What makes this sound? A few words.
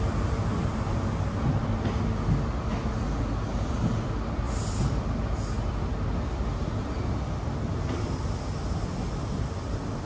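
diesel train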